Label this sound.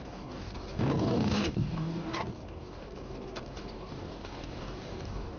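rain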